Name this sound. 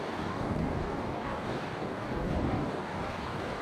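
wind noise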